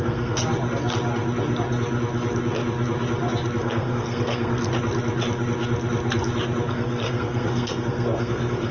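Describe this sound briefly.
Close-up eating sounds: chewing, small mouth smacks and clicks as kwek-kwek (battered quail eggs) and cucumber slices are bitten and eaten, scattered irregularly over a steady low hum.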